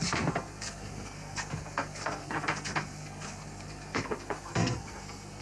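Irregular knocks and clatters of household objects being handled, with the loudest knock near the end, over a steady low hum.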